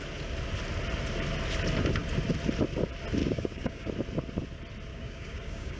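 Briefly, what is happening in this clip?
Wind buffeting the microphone aboard a sportfishing boat, over the low running of its engine and water washing along the hull.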